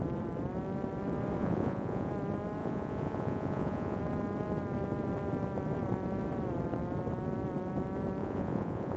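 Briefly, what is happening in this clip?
Parrot Disco fixed-wing drone's electric motor and propeller buzzing steadily in flight, picked up by a camera mounted on the plane, over a low rush of air.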